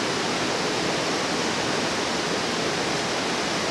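Electric potter's wheel running steadily: an even, unchanging whooshing hiss.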